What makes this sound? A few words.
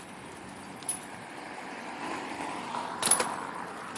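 bicycle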